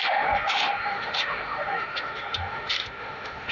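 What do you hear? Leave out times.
Footsteps crunching on track ballast: a few irregular sharp clicks and crunches.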